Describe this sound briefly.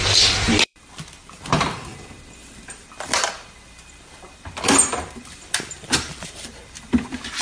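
Louder thumps and scuffling as a husky jumps about on a wooden floor. After a sudden cut, scattered light knocks and rattles as a husky puppy climbs onto the shelves of an open refrigerator.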